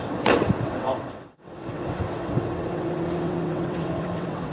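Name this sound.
catcher's mitt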